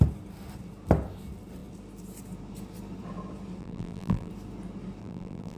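Three dull knocks on the kitchen worktop or baking tray as bread dough is handled and shaped, two close together near the start and one a few seconds later, over a steady low hum.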